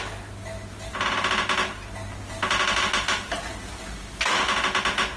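A chair creaking in three short bursts of rapid crackly clicks, about one and a half seconds apart, as the seated person's weight shifts with each alternating knee push.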